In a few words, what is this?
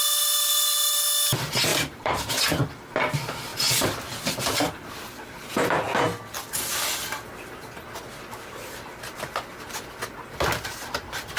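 table saw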